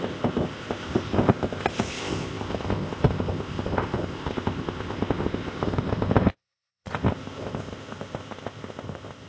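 Road and wind noise from a moving vehicle: wind buffets and crackles on the microphone over a steady low hum. The sound drops out for half a second about six and a half seconds in, then fades out near the end.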